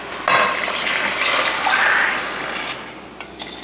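Water poured from a steel mug into a pressure cooker of rice and masala, splashing for about two and a half seconds before fading. A sharp click about half a second in, as the pouring starts, is the loudest moment.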